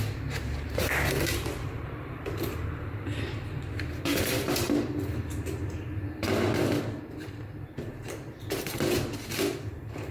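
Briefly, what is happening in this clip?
Handling sounds of stiff sun-dried fish being pulled off a rack of wooden barbecue sticks and laid on a white tray.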